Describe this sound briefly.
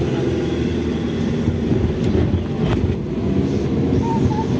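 Car engine and road noise inside the cabin as the car climbs a steep hill road. The engine note holds steady, its pitch drifting slowly up and down.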